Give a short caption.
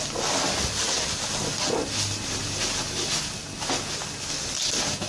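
Soft rustling and scuffling of a puppy and a kitten play-fighting on a cushioned fabric pet bed.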